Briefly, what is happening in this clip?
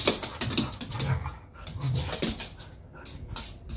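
Two dogs play-fighting on a hard floor: bouts of low growls and whimpers, with scuffling and claws clicking and scrabbling on the floor between them.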